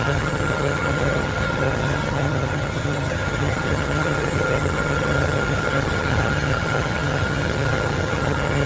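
Steady mechanical hum and hiss of running machinery, with a thin high whine held throughout.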